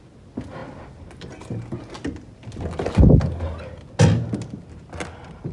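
Footsteps and scattered thumps and knocks, about one a second, with a heavy thump about three seconds in and a sharp knock a second later.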